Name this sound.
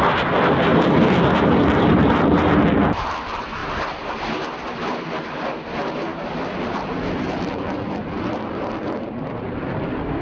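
jet engine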